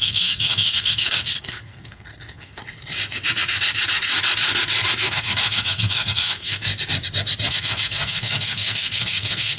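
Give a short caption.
Hand sanding the wooden body of an old spirit level with a 120-grit sanding disc: quick back-and-forth rasping strokes. A few light handling sounds come first.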